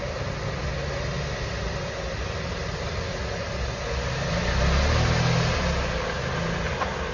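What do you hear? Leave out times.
A car engine idling.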